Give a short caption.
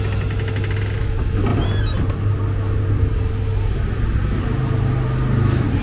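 Street ambience dominated by a steady low engine hum.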